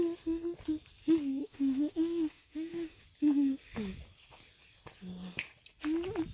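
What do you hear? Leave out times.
Crickets chirping in a steady, high pulse, with a person humming a string of short, low, level notes over it.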